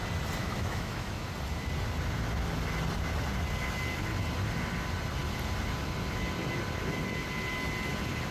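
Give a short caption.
Boat engines running steadily: a low rumble with a faint, steady high whine over it.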